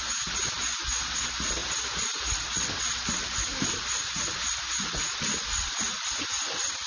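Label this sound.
insects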